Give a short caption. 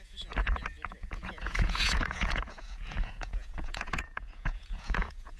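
Loud rumbling and knocking from the camera being handled and carried, with wind buffeting the microphone.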